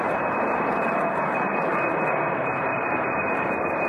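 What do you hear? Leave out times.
Jet engines of a four-engined airliner: a loud, steady rush with a thin whine that slowly falls in pitch.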